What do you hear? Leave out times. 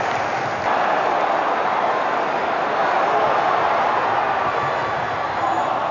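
Football stadium crowd cheering a goal: a steady wash of crowd noise.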